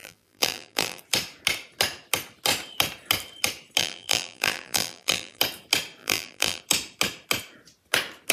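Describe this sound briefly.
A handle-less Spyderco HIC ceramic Mule Team blade chopping into hard wood.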